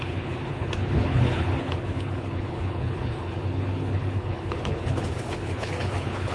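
Metre-gauge electric train running, heard from the driver's cab: a steady low rumble with a steady hum and a few light clicks.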